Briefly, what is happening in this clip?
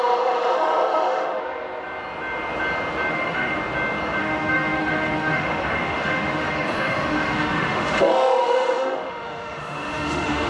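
GE diesel freight locomotive's air horn sounding a grade-crossing signal.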